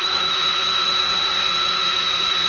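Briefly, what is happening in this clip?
X550 quadcopter's motors and propellers heard over its FPV video downlink: a loud, steady high whine over hiss, its pitch wavering slightly a couple of times.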